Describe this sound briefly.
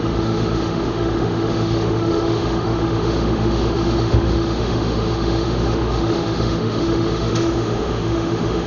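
Steady hum of the rolled-ice-cream cold plate's refrigeration unit, a low drone with a few fixed tones.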